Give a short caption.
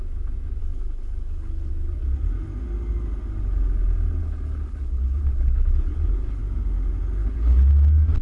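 Toyota Hilux Vigo driving over soft sand dunes.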